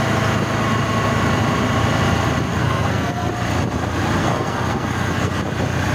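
Steady engine and road noise heard from inside the cabin of a moving vehicle cruising on a highway, a low hum with an even rush of tyre and wind noise over it.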